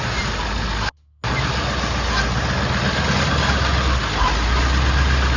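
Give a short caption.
Engine of a 4x4-converted Ford ambulance van running as the truck drives slowly through a shallow muddy crossing, growing louder as it comes close and easing off as it passes.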